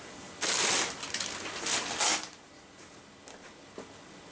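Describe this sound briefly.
Rattling clatter of hand tools and small metal parts being handled and picked up.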